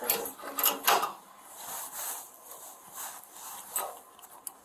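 Metal handcuff being closed around a wrist and clicked onto a bench rail: sharp ratcheting clicks and rattles, a burst about half a second in and a few more near the end.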